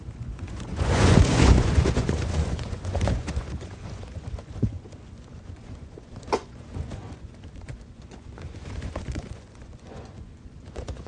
Sound effects > Human sounds and actions
711 N 125th Plaza
Sucking my bf’s best friend off when my bf left for work (huge 9 inch bbc)
Cheating, Oral, orgasm